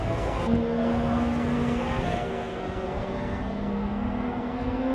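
Race cars being driven at speed past the viewing area, engines held at high revs with a steady note that creeps up in pitch in the second half.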